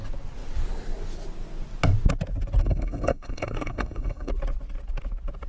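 Small stainless screw with a rubber washer being fitted and turned by screwdriver into a rivnut on the plastic fairing bracket. A sharp click about one and a half seconds in, then a quick run of small plastic and metal ticks and taps.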